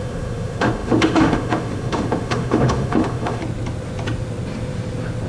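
Mostly near silence, with a run of faint, irregular clicks in the first half from a quarter-inch socket driver tightening the ice maker's mounting screws.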